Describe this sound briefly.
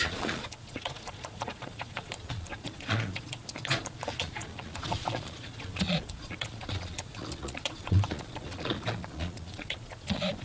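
Rabbit lapping water from a plastic bowl: a quick, irregular run of small wet clicks from its tongue and mouth.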